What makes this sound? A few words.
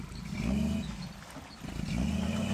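jeep engine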